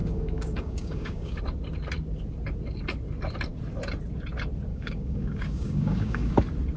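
A person chewing a bite of pepperoni pizza close to the microphone, with many small mouth clicks and smacks throughout and one sharper click about six seconds in.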